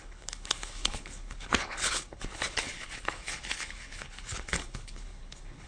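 Clear plastic binder zip envelope and paper banknotes crinkling and rustling as they are handled, with scattered small clicks and taps.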